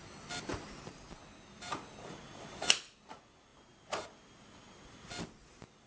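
Barefoot martial artist performing the Naihanchi kata: a sharp crack with each strike and stance change, as the uniform snaps and the feet land on the tile. There are about eight cracks, irregularly spaced a second or so apart, and the loudest comes about two and a half seconds in.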